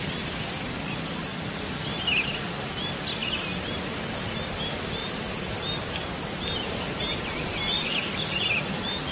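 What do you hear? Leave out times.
Outdoor ambience of insects and birds.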